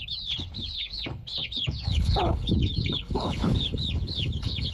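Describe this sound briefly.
A brood of baby chicks peeping constantly, a rapid stream of high, falling peeps.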